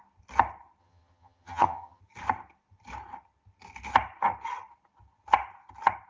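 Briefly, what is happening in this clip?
A large kitchen knife slicing bok choy thinly on a wooden cutting board.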